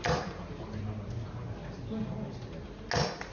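Two steel-tip darts striking a Winmau Blade 4 bristle dartboard, each landing with a single sharp thud, about three seconds apart.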